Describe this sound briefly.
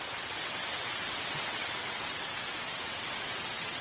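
Heavy typhoon rain pouring steadily onto leaves and a thatched roof, a dense unbroken hiss.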